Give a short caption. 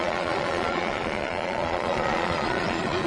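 Freight train of covered steel-coil wagons running past on the rails, a steady noise of wheels on track.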